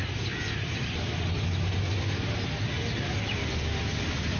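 Outdoor ambience: a steady low rumble with a few faint, short bird chirps.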